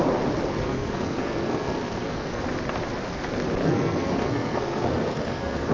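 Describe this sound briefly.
Steady rain falling in a thunderstorm, with rolls of thunder swelling and fading several times.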